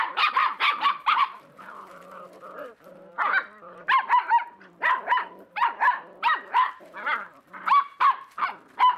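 Puppies yapping in short, high-pitched barks: a quick run of yaps at the start, a brief lull, then steady yapping at about two or three barks a second.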